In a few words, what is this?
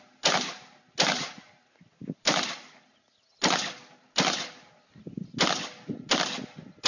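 rifle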